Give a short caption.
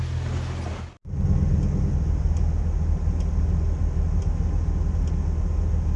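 Off-road 4x4 engine running at low revs, a deep steady drone.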